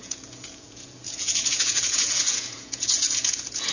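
Granulated sugar being shaken out of paper sugar packets into a cup of coffee: a gritty rustling pour that starts about a second in and lasts about two and a half seconds.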